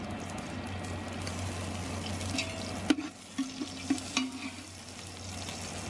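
Whole spices (cinnamon sticks, peppercorns and seeds) sizzling in hot vegetable oil in a large metal pot. A metal spatula stirs them, scraping the pot and knocking against it sharply about three seconds in.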